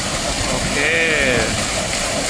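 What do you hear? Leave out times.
Large vertical electric water pump discharging at full flow: a heavy jet of water pouring out of its outlet pipe and splashing into the pond, a steady rushing that does not change.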